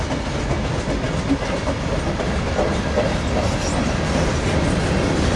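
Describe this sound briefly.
Freight cars of a Canadian Pacific mixed freight rolling past: steady rumble and rattle of steel wheels on the rails.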